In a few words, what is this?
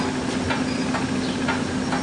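clock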